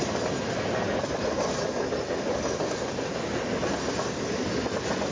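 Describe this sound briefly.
Freight cars of a long mixed train (autoracks, tank cars and covered grain hoppers) rolling past at speed, a steady loud rumble with the wheels clattering over the rail joints.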